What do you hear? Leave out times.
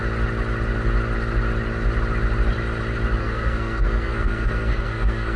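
Yamaha R15 V3's 155 cc single-cylinder engine running steadily at a constant cruising speed, with wind buffeting the microphone.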